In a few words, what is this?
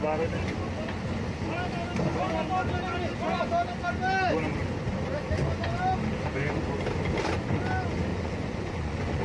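vehicle engine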